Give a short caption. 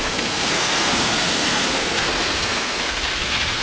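Sea surf breaking and washing over a pebble shore close by, a steady loud rush of water.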